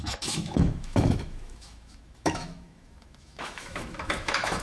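Metal wrench clinks and knocks against a car's rear wheel hub and strut while the 10 mm ABS sensor bolt is being taken out, with a few sharp knocks about a second in and more clattering near the end.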